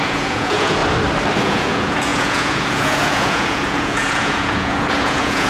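Ice hockey skates scraping and carving the ice in swells of a second or two, over a faint steady hum in the rink.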